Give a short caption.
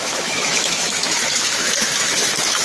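Heavy monsoon rain falling steadily onto a flooded street, with many sharp close raindrop hits.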